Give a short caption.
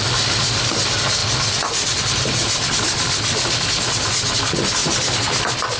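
Food frying in a wok: a steady, loud sizzling hiss with scraping as it is stirred, over a steady low hum, with a few sharp knocks.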